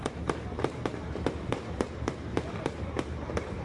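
Aerial fireworks bursting overhead in an even series of sharp bangs, about three a second, over a steady low rumble.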